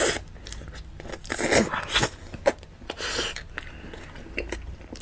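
Close-up mouth sounds of eating a giant xue mei niang, a soft, stretchy snow-skin mochi with cream filling: wet chewing and slurping in several short noisy bursts, with a few light clicks.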